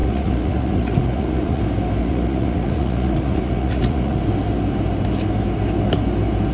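A steady low hum, with a few faint ticks and slides of baseball cards being flipped through by hand.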